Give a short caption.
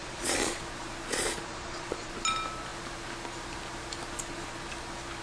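Ramen noodles being slurped from a bowl in several short bursts.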